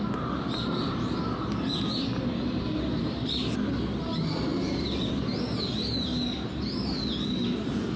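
Small birds chirping, with a run of quick rising-and-falling calls from about four to seven seconds in, over a low steady murmur. One sharp click about halfway through.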